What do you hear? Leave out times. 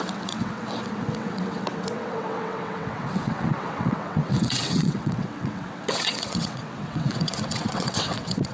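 Irregular plastic clicking and rattling from a toddler's ride-on walker toy as its dome and key-shaped handle are worked.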